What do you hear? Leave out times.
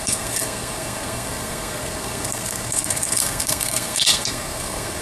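Scissors snipping a small folded sheet of origami paper, with light clicks of the paper being handled.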